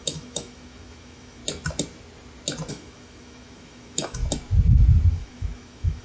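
Computer mouse clicking in quick groups of two or three, four times over a few seconds, followed about four and a half seconds in by a low, dull rumble.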